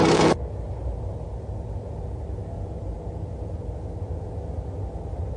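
Dirt late model race car engines running in the distance as a low, steady rumble. A louder pitched engine sound cuts off suddenly about half a second in.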